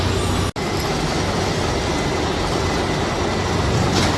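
Steady low rumble of heavy equipment engines over outdoor background noise, broken by a momentary dropout under a second in.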